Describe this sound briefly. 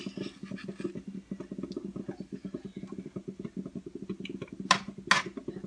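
Kitchen utensil clinking and scraping against a mixing bowl and metal pan while crab cake mixture is scooped out.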